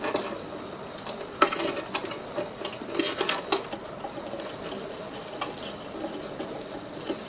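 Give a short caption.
A cockatiel climbing the bark-covered wall of a wooden birdhouse, gripping the wood with quick scratchy clicks.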